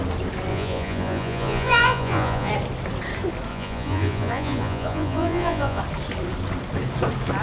Poschiavo, bar + gelateria - Poschiavo, Bar + Gelateria
Bar, Gelateria, Kindergeräusche, sitzen in der Bar bei strömendem Regen, Puschlav, Südbünden
Poschiavo, Switzerland